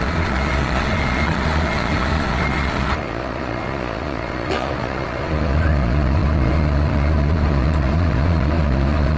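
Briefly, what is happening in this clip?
Forklift diesel engines running steadily.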